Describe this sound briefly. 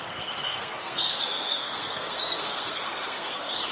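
Woodland birdsong, several small birds chirping and trilling over a steady hiss of background noise.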